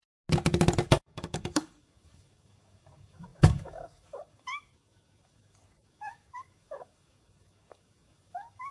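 A cat at a window pane: a run of knocks and bumps against the glass, one loud thump about three and a half seconds in, then a series of short, faint chirping meows. A parakeet's call is cut off at the very start.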